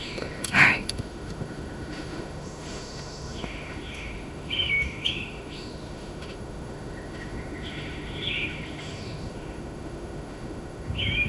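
Wild birds chirping faintly, short calls scattered every few seconds over quiet outdoor air. A single brief click about half a second in.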